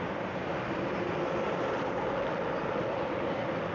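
Steady rushing roar of Niagara's American Falls, a large waterfall, an even, unbroken noise with a faint low drone in it.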